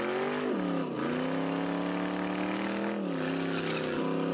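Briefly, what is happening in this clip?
Car engine held at high revs during a tire-smoking burnout.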